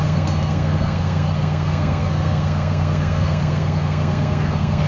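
Inside a CAF Class 3000 diesel multiple unit on the move: a steady, loud low drone, much of it from the carriage's air-conditioning unit, over the running noise of the train.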